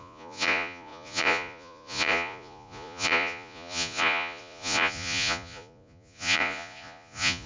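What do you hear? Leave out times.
Chef's knife slicing through a raw cabbage and striking a wooden cutting board.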